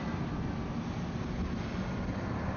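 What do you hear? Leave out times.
Heavy road traffic with diesel trucks driving past.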